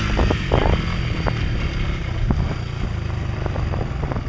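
Honda ATV engine running at low speed while the quad rolls over snow, getting a little quieter about halfway through as it eases off.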